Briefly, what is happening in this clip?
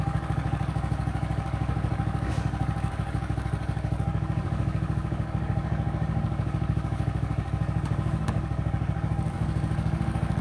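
Small gasoline engine of a Woodland Mills portable band sawmill running steadily at one speed, with a few sharp ticks now and then.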